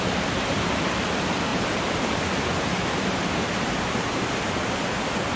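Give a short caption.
Mountain creek rushing over granite boulders in small cascades.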